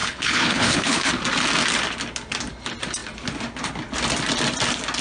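Clear plastic bag crinkling and rustling as a boxed rack-mount unit is handled inside it. The crackle is busiest for the first two seconds or so, then thins to scattered clicks and rustles.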